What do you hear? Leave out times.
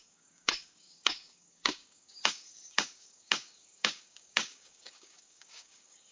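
Steel hammer head striking the tops of wooden stakes to drive them into sandy ground.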